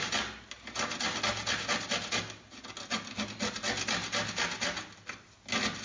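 Small pickled gherkin grated by hand on a stainless steel box grater: a quick rasping scrape, about five strokes a second, in runs broken by short pauses.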